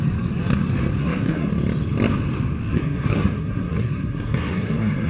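Several racing ATV engines running together in a steady low drone, idling and blipping at the start line, with a few sharp ticks over it.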